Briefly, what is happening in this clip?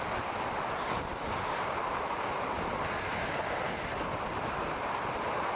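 Steady rush of wind and road noise from a motorcycle cruising at motorway speed, heard through a camera mounted on the bike.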